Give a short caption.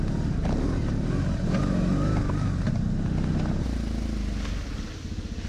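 Big twin-cylinder adventure motorcycle running on a dirt trail, its engine note rising and falling with the throttle.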